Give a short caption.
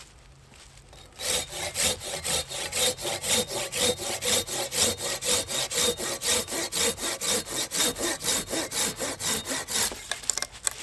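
Silky folding saw cutting through a dead branch by hand, in brisk, even back-and-forth strokes.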